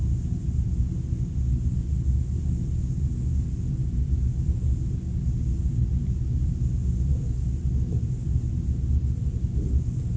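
Steady low rumble of room tone with no distinct events.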